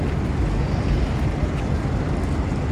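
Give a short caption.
Steady low outdoor rumble of city background noise, with no distinct event standing out.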